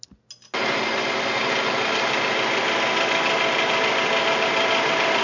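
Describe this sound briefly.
Milling machine spindle running as a twist drill bores a hole into the capstan base, cutting into a threaded-in steel plug.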